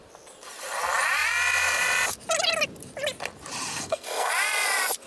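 DeWalt cordless drill-driver pre-drilling screw holes through the aluminium storm door's bottom sweep. The drill runs twice, each time with a rising whine as the motor spins up: once about half a second in for over a second and a half, and again briefly near the end, with short blips of the trigger in between.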